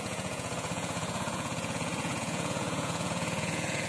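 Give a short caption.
Eicher 188 mini tractor's 18 HP single-cylinder diesel engine running steadily as it pulls a loaded trolley.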